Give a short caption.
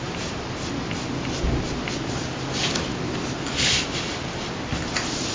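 Prismacolor colored pencil scratching on paper in short flicking strokes, faint and steady, now and then a louder stroke.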